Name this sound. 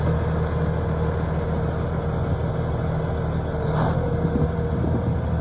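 semi truck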